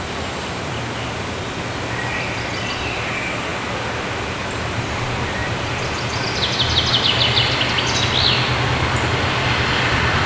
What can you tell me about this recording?
Soundscapes > Nature
Kraków, Las Wolski, Rezerwat Panieńskie Skały
The sound of the birds in the forest and airplanes in the sky. Some human noises in the background, even cars on the road.